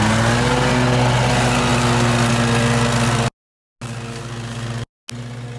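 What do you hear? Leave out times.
Toro Grandstand stand-on mower's engine running at a low, steady speed.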